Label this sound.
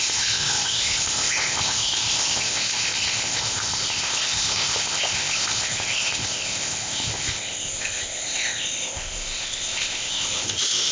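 cooking pot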